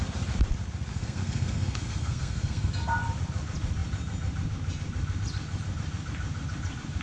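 Single-cylinder Jiang Dong diesel engine idling steadily with an even low rumble. A single sharp knock comes about half a second in.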